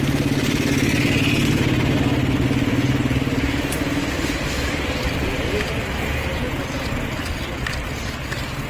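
A passing motor vehicle's engine: a steady pulsing engine note, loudest in the first two seconds, that fades away by about four seconds in, leaving a low background hum.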